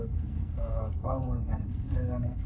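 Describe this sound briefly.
A man talking over the steady low rumble of a car's cabin on the move.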